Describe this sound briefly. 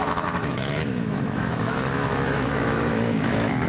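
Several small underbone motocross bikes racing on a dirt track, their engines revving up and down as they pass and pull away, mixed with spectators' voices.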